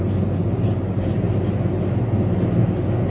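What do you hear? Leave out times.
Soft rubbing and handling sounds of pastry dough being laid and pressed into a baking dish, with a couple of faint clicks, over a steady low hum.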